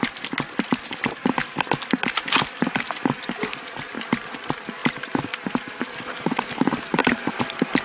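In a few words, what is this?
footsteps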